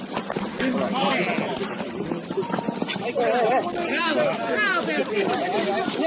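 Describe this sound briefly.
Players and coaches shouting and calling out across a football pitch, the voices distant and overlapping. Several sharp knocks of a football being kicked.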